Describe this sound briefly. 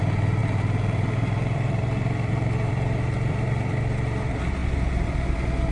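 Yamaha MT-07's 689 cc parallel-twin engine heard from the rider's seat.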